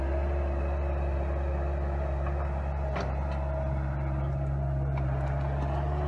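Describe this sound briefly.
Skid steer engine running steadily under load while its hydraulic tree saw attachment cuts into the base of a mesquite trunk.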